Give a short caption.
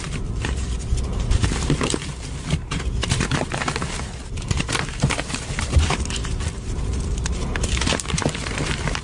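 Reformed gym chalk, dyed and mixed with glitter, crunching and crumbling as a bare hand squeezes and crushes it: a dense crackle of small snaps with powder sifting.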